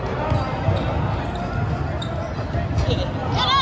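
Indoor basketball game: steady, reverberant hall noise of players and spectators, with a few faint knocks of the ball on the hardwood court. A brief high-pitched sound comes near the end.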